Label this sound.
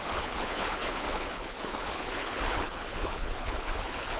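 waves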